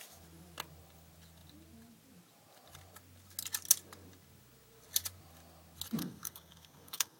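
Small sharp clicks and snaps of an iPhone 2G's parts being handled and pressed into place by hand, a few scattered through, the loudest about three and a half seconds in.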